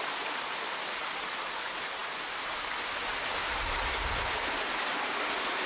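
Steady rush of a waterfall and the stream below it, an even hiss of falling and running water.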